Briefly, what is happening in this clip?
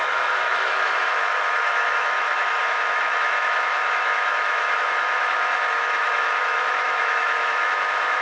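Milling machine running steadily with a drill bit in its chuck cutting into a metal plate clamped to the table. A constant whine made of several steady tones.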